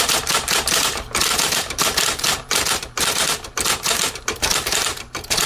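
Typing on a Royal Saturn (Silver Seiko-made) electric typewriter: a quick, uneven run of keystrokes and typebar strikes, about five or six a second. The machine has foam sound insulation fitted inside its body shell.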